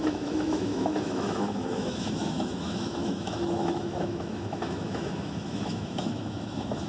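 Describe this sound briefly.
Loaded freight cars rolling steadily past on the track: a continuous rumble of wheels on rail, broken by repeated clicks as the wheels cross the rail joints.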